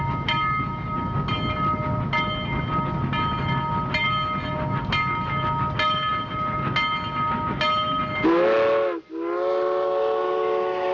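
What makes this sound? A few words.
steam whistle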